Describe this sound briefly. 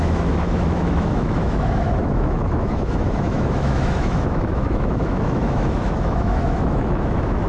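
A vehicle on the move: steady engine and road noise.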